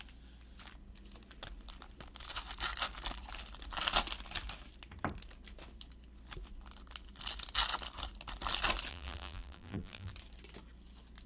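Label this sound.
card pack wrapper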